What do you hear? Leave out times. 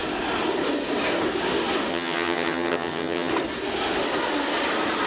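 Freight train rolling across a steel girder bridge: a steady rumble of wheels with clickety-clack over the rail joints and a few brief high wheel squeals.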